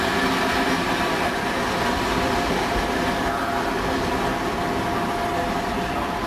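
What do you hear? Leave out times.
ČD class 754 diesel-electric locomotive running light past at close range, its V12 diesel engine giving a steady pitched drone.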